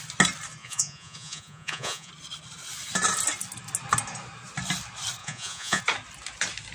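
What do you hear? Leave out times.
Clay bowl and stainless steel mixing bowl clinking and knocking irregularly as chopped onions, green chillies and garlic paste are scraped in by hand and mixed into ground red lentil paste.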